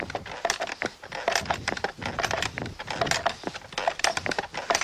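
Antique wooden hand-pumped bellows vacuum cleaner, a Baby Daisy, being worked: a quick, irregular clatter of wooden clicks and knocks.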